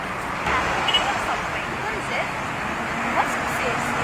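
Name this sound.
road traffic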